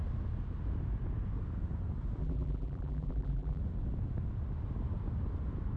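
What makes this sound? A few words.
wind noise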